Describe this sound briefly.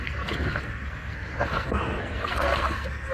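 Water splashing and sloshing in irregular bursts as a person wades into a muddy river.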